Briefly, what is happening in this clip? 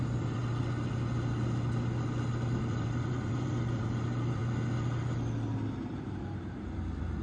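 John Deere 9650STS combine's diesel engine and threshing machinery running steadily while harvesting soybeans.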